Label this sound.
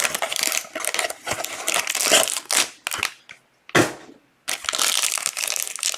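card packaging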